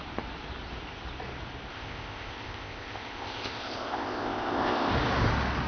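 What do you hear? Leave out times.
Rain falling on an umbrella, with many scattered sharp taps of single drops.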